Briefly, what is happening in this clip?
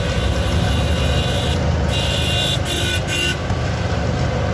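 Auto-rickshaw engine running steadily under way, heard from the open passenger seat with road and traffic noise around it. Short horn toots from nearby traffic come now and then.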